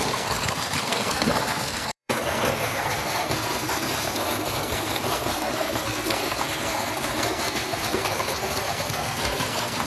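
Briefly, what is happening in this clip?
Tubewell outlet pipe discharging a heavy jet of irrigation water into a concrete tank: a steady rush and splash of falling water.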